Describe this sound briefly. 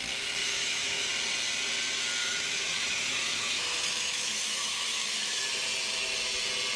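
Corded angle grinder cutting and grinding steel: the motor runs steadily under load over the hiss of the abrasive disc on metal.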